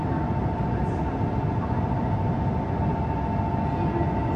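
E8 series Shinkansen train standing at the platform: a steady hum and rumble with a constant high-pitched tone over it.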